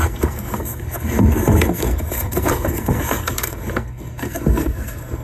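Cardboard boxes being handled: a boxed toy truck is shifted and set into a larger cardboard carton, giving irregular knocks, scrapes and rustles.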